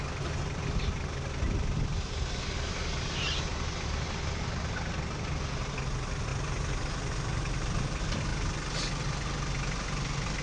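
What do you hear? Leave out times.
Fishing boat's engine idling steadily alongside the quay, a low even hum.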